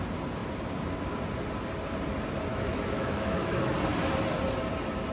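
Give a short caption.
ICE high-speed train pulling into a station platform.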